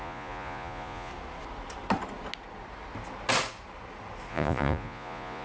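Clicks and sharp knocks from a Pelican Air 1615 hard plastic travel case being handled and set upright on a shelf. The loudest knock comes about three seconds in, followed by a quick cluster of smaller knocks.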